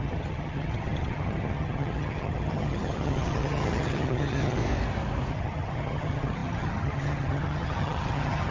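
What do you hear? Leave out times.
Steady city road traffic: a continuous wash of cars and other vehicles passing.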